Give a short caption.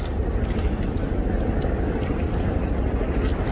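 Outdoor street ambience at a gathering.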